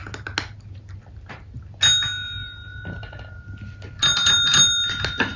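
Tabletop service call bells being pressed by cats: soft taps and clicks, then a single ding about one and a half seconds in that rings on and fades, then a quick run of several dings from about four seconds in, still ringing when the sound cuts off.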